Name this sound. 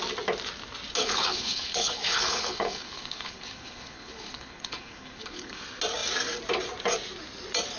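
stirring pan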